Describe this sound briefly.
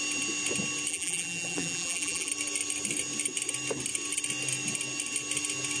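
Electric fishing reel's motor whining steadily as it winds line in under load, hauling a fish up from the bottom.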